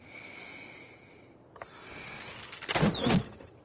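Arrows whooshing through the air, two flights one after the other, then two loud sharp thuds a moment apart as arrows strike a coiled straw archery target.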